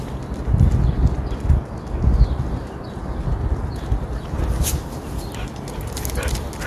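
Walking footsteps and a husky's paws on a concrete footpath, with bursts of low rumble on the microphone in the first half and a few sharp clicks in the second half.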